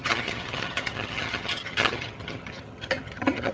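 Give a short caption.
Metal ladle knocking and scraping against a stainless steel saucepan while mashing nurungji (scorched rice crust) in water for porridge.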